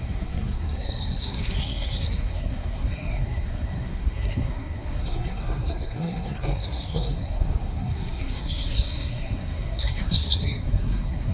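Blue tits calling: thin, high notes, with a quick run of about six sharp, falling notes around the middle. A steady low background rumble runs underneath.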